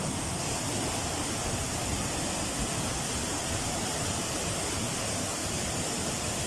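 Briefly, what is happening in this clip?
Water pouring steadily over a stepped river weir, a continuous even rush of cascading water.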